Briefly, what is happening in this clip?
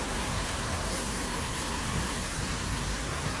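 Steady hiss and wash of bicycle tyres running through shallow floodwater, with air rushing past as the bike is ridden.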